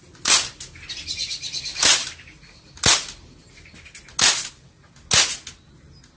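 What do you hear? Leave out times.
Umarex M1A1 Thompson CO2-powered steel BB gun firing.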